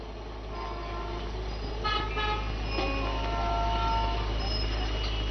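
A steady low hum runs under everything. From about one and a half seconds in, several faint sustained horn-like tones come and go at shifting pitches, some sounding together.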